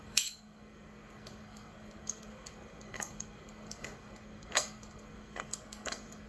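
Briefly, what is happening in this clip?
Irregular sharp metallic clicks and taps of a steel tool working against the cam chain and camshaft sprocket in an open Honda CRF250R cylinder head.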